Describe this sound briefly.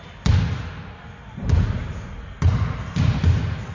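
A basketball bouncing on a hard court: about eight sharp thuds at an uneven pace.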